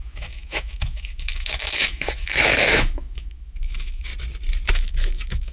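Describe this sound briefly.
Velcro (hook-and-loop) circles being ripped off a Velcro-covered board one at a time.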